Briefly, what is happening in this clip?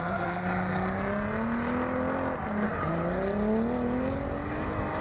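Drift car's engine held at high revs through a slide.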